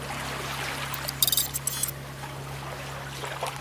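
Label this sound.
sea waves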